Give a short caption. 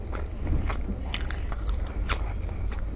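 Close-miked chewing and biting, ASMR-style: irregular wet mouth clicks and crisp crunches, with a steady low hum underneath. The food is roti dipped in daal makhni and raw salad.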